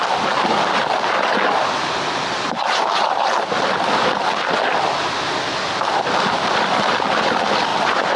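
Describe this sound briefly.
Hands mixing ready-made dry fishing groundbait in a plastic basin as it is first wetted: a steady grainy rustling and scraping, with a few sharper knocks.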